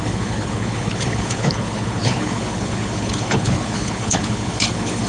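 Steady low hum with faint scattered clicks over it.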